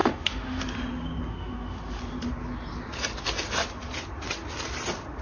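Packaging rustling and crinkling in irregular crackles as a pair of shoes is unwrapped by hand, over a steady low hum.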